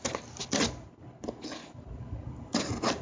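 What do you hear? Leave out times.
A knife blade picking and scraping at packing tape along the seam of a cardboard box: a series of short sharp scratches and knocks.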